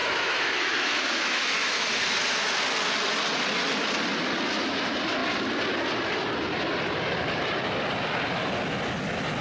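A formation of Aermacchi MB-339 PAN jet trainers flying past, their Rolls-Royce Viper turbojets making a loud, steady jet noise that falls in pitch as the formation goes by.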